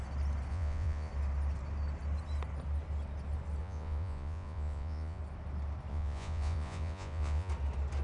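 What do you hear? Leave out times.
Bulldozer diesel engine running steadily, a deep pulsing rumble throughout.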